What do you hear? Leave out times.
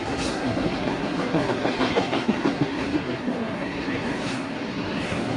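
BNSF freight train's cars rolling past at close range, wheels clicking over the rail joints, with scattered sharp clanks and faint wheel squeal.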